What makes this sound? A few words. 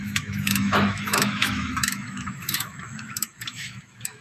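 hand tools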